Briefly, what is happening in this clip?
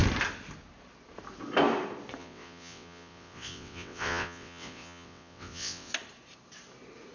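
Sheet-metal access doors and latches on a diesel generator's housing being handled and opened: a series of metal clanks, clicks and scrapes.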